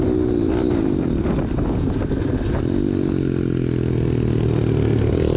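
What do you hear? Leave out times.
Pit bike's single-cylinder four-stroke engine running steadily at cruising speed.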